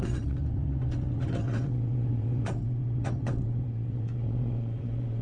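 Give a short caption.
Diesel engine of a compact earthmoving machine running steadily under work.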